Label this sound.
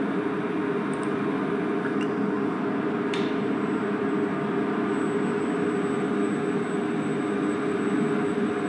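hum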